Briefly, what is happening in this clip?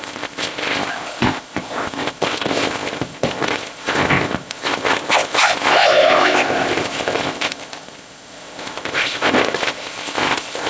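Stiff canvas of a wall tent's door flap rustling and flapping as it is pulled open and pushed through, with scattered knocks and thuds and steps on snow.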